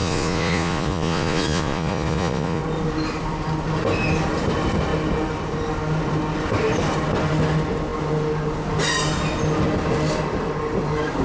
Sound effects > Vehicles
Train Passing Over Bridge
A train passes over a bridge. Captured from below.
bridge, railcar, railroad, railway, train, viaduct